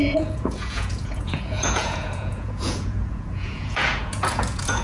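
Scattered light clinks and knocks of utensils and dishes during a noodle meal, with one sharper knock about four seconds in.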